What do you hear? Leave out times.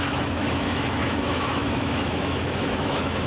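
Long freight train rolling past, a steady rumble of railcar wheels on the rails.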